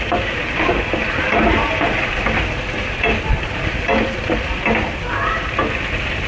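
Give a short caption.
Penne sizzling in a hot non-stick pan as a wooden spatula stirs it, with a steady frying hiss.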